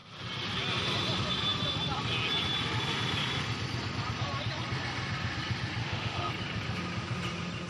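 Vehicle engine running close by, a steady low rumble, with indistinct voices of people talking over it.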